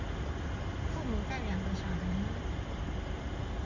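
Car engine idling with a steady low rumble. About a second in, a person's soft, drawn-out voice glides down in pitch and trails off.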